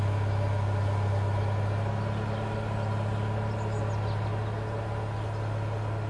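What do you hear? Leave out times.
Volvo L60E wheel loader's diesel engine working steadily while packing a maize silage clamp: a steady drone that fades slowly.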